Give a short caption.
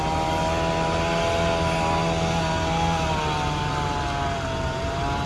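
Chainsaw running continuously, its pitch repeatedly sagging and recovering as it works through the cut.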